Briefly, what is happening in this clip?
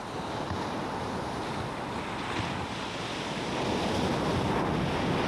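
Pacific Ocean surf breaking and washing up a sand beach.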